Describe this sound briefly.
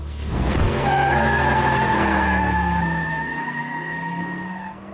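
A car's engine idling low.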